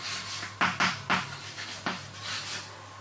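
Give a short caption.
Chalk writing on a chalkboard: short taps and scrapes as letters are formed, a few strokes apart.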